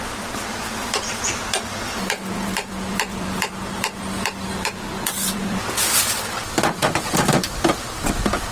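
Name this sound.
knife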